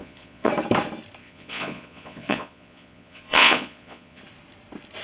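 Cut plywood panels being set down and stacked on a plywood sheet, giving a series of wooden knocks and slaps, the loudest about three and a half seconds in.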